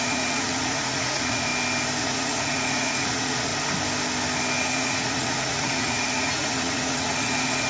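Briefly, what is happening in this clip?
Tevo Tarantula 3D printer running a print: a steady fan whir, with a high motor whine that switches on and off in short stretches as the print head and bed move.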